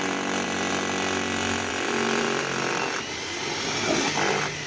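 Electric drill running steadily as it drills through a thermocol (polystyrene foam) wall panel. It eases off briefly about three seconds in, picks up again, and stops abruptly at the end.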